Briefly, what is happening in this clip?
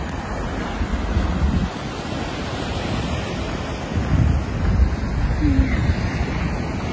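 Ocean surf breaking on a rocky shore, a steady rushing, with wind gusting on the phone's microphone in low rumbles.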